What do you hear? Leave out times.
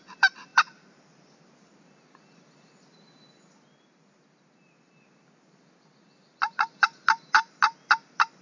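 Turkey yelping on a hunter's turkey call, sent out to draw in a gobbler.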